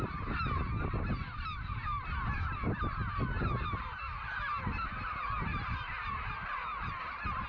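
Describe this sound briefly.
A colony of gulls calling overhead: many overlapping cries at once, without a break. Under them runs a low rumble of wind on the microphone.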